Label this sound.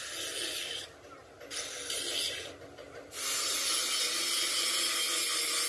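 metalworking tool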